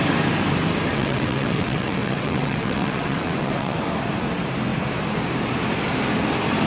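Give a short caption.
Road traffic noise.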